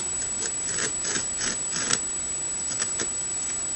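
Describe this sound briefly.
Beaver gnawing at a tree trunk.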